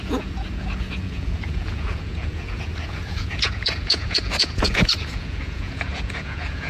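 Pembroke Welsh corgi puppy close to the microphone, giving a quick run of about seven short, sharp dog sounds around three and a half to four and a half seconds in, over a steady low background hum.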